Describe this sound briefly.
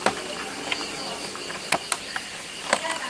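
Six sharp, short clicks or taps at irregular intervals, two of them in quick pairs, over a faint steady high-pitched chirring of night insects.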